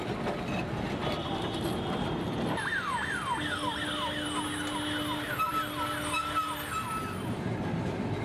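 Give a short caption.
Kolkata street tram running past close by on its street track, over a steady noise of city traffic.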